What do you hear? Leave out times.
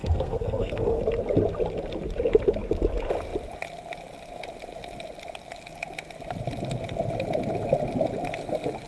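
Water heard underwater through a camera housing.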